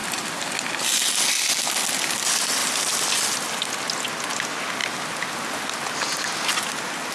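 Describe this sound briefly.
Lamb sizzling in the cauldron over a crackling wood fire, a steady hiss that swells louder several times, with a few sharp clicks.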